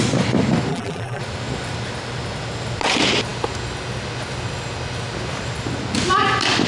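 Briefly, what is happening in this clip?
Sharp knocks of softballs being hit and landing on turf or in a glove, echoing in a large indoor hall. Two of the knocks carry a brief ringing ping. There are short shouts between them.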